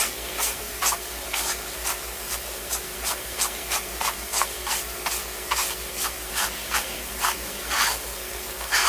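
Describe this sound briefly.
Paintbrush strokes on canvas.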